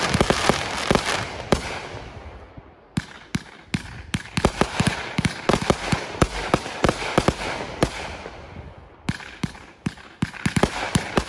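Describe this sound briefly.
Consumer fireworks cake from a 1500-gram finale box firing a rapid barrage of launches and aerial breaks. The sharp bangs come in several waves, with short lulls between them, over a constant hissing wash.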